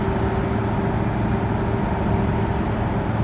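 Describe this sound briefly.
Steady low rumble of distant jet airliner engines.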